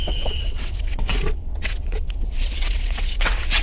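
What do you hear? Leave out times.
Repeated rustling and crackling of hands working a cloth and a spray can, in short noisy bursts throughout.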